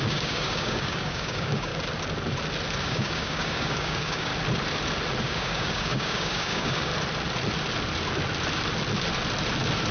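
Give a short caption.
Heavy rain drumming on a car's roof and windshield, heard from inside the car, over a low steady rumble.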